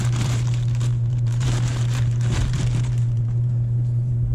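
Clear plastic bag crinkling and rustling as a metal bike-stand clamp is pulled out of it, dying down after about three seconds, over a steady low hum.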